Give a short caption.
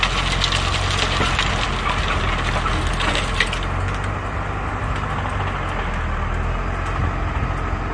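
Tractor engine running under load while its PTO-driven rotary tiller churns the soil.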